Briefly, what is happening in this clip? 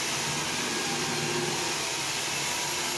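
Hand-held diamond chain saw running steadily under load as its chain cuts into a concrete wall.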